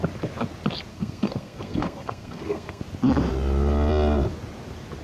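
A newborn calf sucking on a bottle's rubber nipple, with quick wet smacking clicks, then a cow moos once, a low call lasting about a second.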